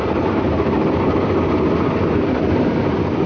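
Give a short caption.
Ryko SoftGloss Maxx 5 soft-cloth car wash heard from inside the car: spinning cloth brushes scrubbing and slapping against the glass and body, with water spraying over it, a steady dense rumble.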